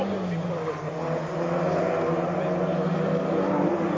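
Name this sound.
car engine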